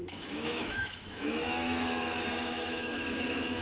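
Pressure washer spraying through a foam cannon: a hiss of spray comes in suddenly just after the start, and the pump motor's steady hum settles in about one and a half seconds in.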